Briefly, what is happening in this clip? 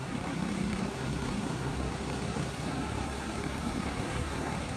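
A motorcycle engine running steadily while riding.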